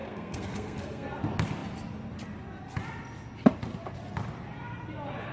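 Basketball bouncing on a hard court, a few scattered bounces, the sharpest and loudest about two thirds of the way through.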